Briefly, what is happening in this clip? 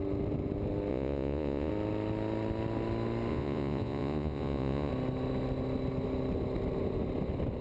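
Motorcycle engine running under way on the road.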